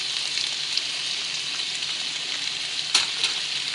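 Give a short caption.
Chicken strips, onion and capsicum sizzling steadily in a hot wok over high heat.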